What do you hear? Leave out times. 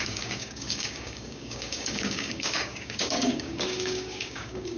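Plastic clothes hangers clicking and knocking together, with fabric rustling, as garments are handled. A few faint, short low tones sound behind the handling.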